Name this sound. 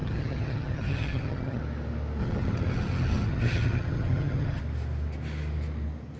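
engine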